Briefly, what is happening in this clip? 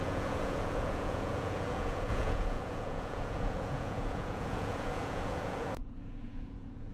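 New Holland CR9090 combine harvester working in the crop: a steady drone of engine and threshing machinery with a held hum.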